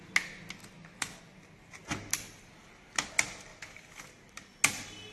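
Laptop keyboard being pried out of its case with a screwdriver: about seven sharp plastic clicks and snaps at irregular intervals as its retaining latches are worked loose.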